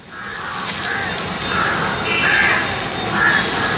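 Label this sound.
bird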